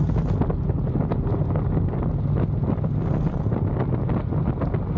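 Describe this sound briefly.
Harley-Davidson Street Glide Special's V-twin engine running steadily at road speed, with wind buffeting the microphone.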